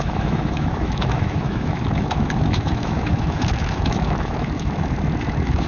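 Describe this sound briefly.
Wind rushing over the microphone with bicycle tyres rolling on pavement, a steady low rumble broken by scattered sharp clicks and ticks.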